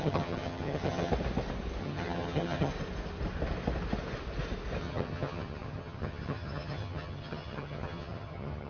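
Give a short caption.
Steam excursion train's passenger cars rolling past close by, their wheels clicking over the rail joints.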